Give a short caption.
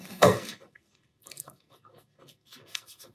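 Brush pen dabbing short strokes onto sketchbook paper.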